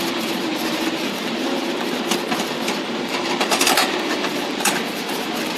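A wire grill brush scraping across hot gas-grill grates, with a short cluster of scrapes about three and a half seconds in and another about a second later, over a steady hum.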